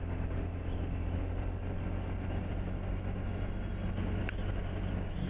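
A TVS Ntorq 125 scooter ridden at highway speed, giving a loud, steady low rumble of wind buffeting the microphone and road noise.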